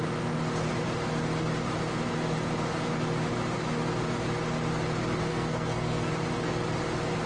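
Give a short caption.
Emerson countertop microwave oven running mid-cycle, a steady, unchanging hum.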